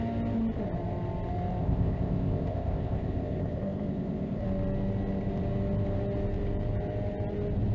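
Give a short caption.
Spec Miata race car's four-cylinder engine heard from on board at high revs under full throttle.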